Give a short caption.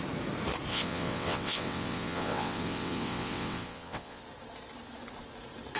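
Camp breakfast cooking.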